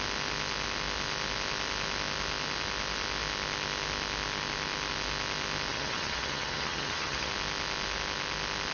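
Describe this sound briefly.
Steady hiss with a constant electrical hum: recording noise on the audio track, with nothing else heard.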